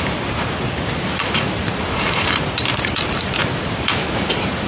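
A handful of faint, irregular clicks and light clinks of small metal chain links and jewellery pliers as an opened link is hooked onto a chain, with a brief high metallic ring among the middle clicks.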